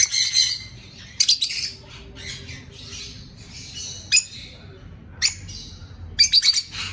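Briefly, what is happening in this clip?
Young peach-faced lovebirds chirping and squawking in short, sharp, irregular high calls, several birds calling over one another.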